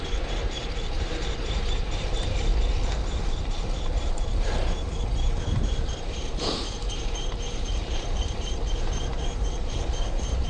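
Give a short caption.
A bike's drive chain, tightened with all its slack taken out, running with a rhythmic metallic whirring and grinding over a steady low rumble. The noise comes from the chain being adjusted too tight.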